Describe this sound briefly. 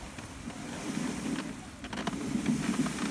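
Dog sled running over glacier snow.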